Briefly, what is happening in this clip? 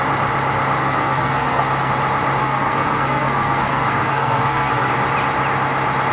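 Heavy vehicle engine running steadily at a constant speed, an even low hum with no change in pitch.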